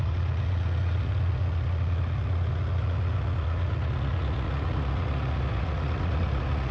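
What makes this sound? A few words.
backhoe engine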